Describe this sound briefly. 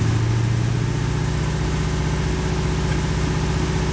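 1991 Corvette ZR1's LT5 V8 engine running.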